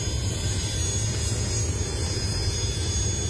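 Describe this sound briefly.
Jet engines of Su-25-type military attack jets running steadily on the ground: a continuous noise with a deep rumble underneath and a thin high whine on top.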